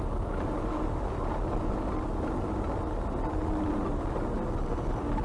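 Steady road and engine rumble heard from inside a moving car. Near the end comes a short crash from a truck colliding up ahead.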